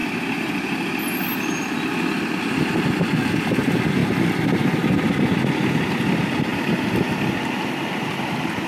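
A semi truck pulling a loaded lowboy trailer rolls slowly across gravel, its diesel engine running under an uneven crackling rumble. The sound is loudest in the middle as the rig passes closest, then eases off.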